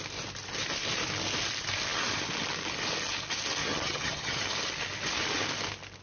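Thin clear plastic bag crinkling as hands turn a large piece of raw meat inside it, a run of irregular small crackles. It dies away about a second before the end.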